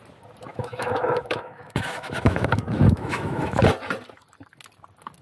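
A thin metal sheet being handled, clattering and scraping in irregular knocks and rattles, loudest for a few seconds in the middle.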